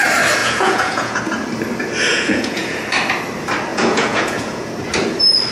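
A handful of soft, irregular knocks and clicks over faint room hiss, the loudest right at the start.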